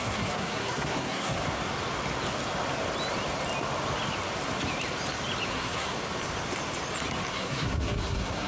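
A horse's hoofbeats on a sand arena, faint and dull. About eight seconds in there is a louder burst of low thuds as the horse turns tightly around a barrel, digging into the sand.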